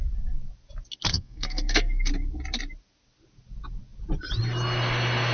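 Small clicks and taps of metal tools on a laptop logic board during micro soldering. About four seconds in, a steady rush of air with a low hum starts up and keeps going.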